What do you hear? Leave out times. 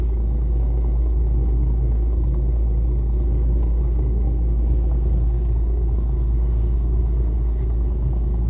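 City bus engine idling while the bus stands at a stop, heard from inside the passenger cabin: a steady low rumble.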